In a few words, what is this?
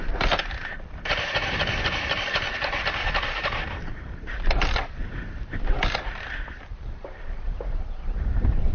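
dirt bike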